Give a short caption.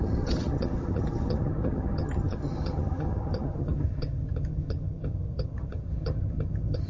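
Car cabin road noise and low rumble as the car slows.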